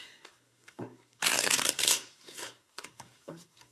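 A Rider-Waite tarot deck being shuffled by hand. A loud rush of cards comes about one and a half seconds in and lasts about half a second, followed by a softer one and a few light flicks of cards.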